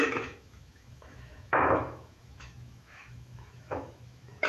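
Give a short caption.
Small glass spice jars with metal twist-on lids being handled on a stone countertop: lids screwed back on and jars set down, giving about a dozen short clinks and knocks at uneven intervals.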